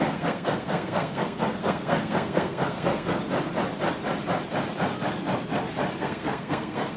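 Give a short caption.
Arcade & Attica No. 18, a 2-8-0 steam locomotive, chuffing under power as it passes: a rapid, even beat of exhaust with steam hiss that keeps on as its passenger coaches roll by.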